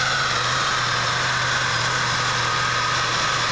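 Ford 8630 superstock pulling tractor's diesel engine running flat out as it pulls the weight sled down the track, a steady drone under a high whine that slowly falls in pitch.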